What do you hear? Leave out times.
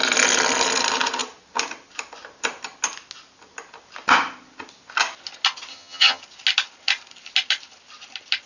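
Metal parts being handled and fitted by hand, copper tubing and brass fittings knocking against the assembly.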